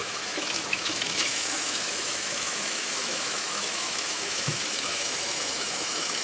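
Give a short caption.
Kitchen faucet running steadily, its stream splashing over a wet puppy held under it and into the sink.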